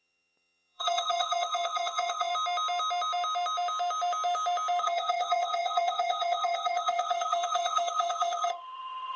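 Midland WR120 NOAA weather radio sounding its alert alarm for a Required Weekly Test: a loud, fast two-tone beeping that starts about half a second in. Near the end the beeping stops, leaving the broadcast's steady warning tone playing through the radio's speaker for about a second before it cuts off.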